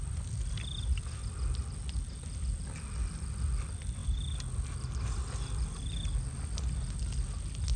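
Night-time insects keep up a steady high-pitched drone, with a few short chirps and scattered clicks from a wood campfire crackling, over a constant low rumble.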